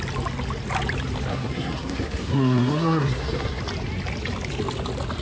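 Swimming-pool water trickling and pouring in a steady flow, with one brief hum from a man's voice about two and a half seconds in.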